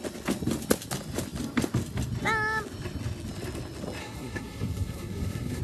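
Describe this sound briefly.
Wire shopping cart being pushed over parking-lot pavement: a steady rumble and rattle of its wheels and basket.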